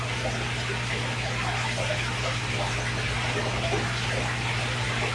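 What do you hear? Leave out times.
Aquarium filter circulating water: a steady hiss of running water with a low, steady hum underneath.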